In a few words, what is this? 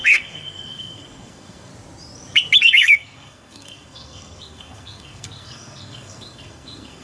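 bulbul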